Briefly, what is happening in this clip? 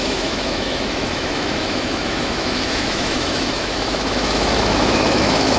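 Bell 427 helicopter running on the ground, its twin turboshaft engines and rotors turning after engine start.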